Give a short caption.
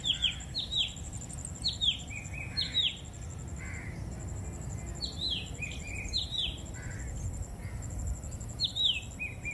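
Birds calling in short chirps that fall in pitch, in quick runs of two or three, repeating over a low steady rumble.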